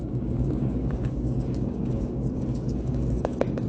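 A makeup brush brushing and patting concealer on the skin under the eye, a faint soft rustle over a low steady hum, with a few light ticks near the start and near the end.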